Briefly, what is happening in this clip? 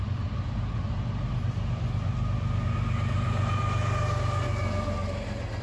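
Diesel-hauled freight train approaching.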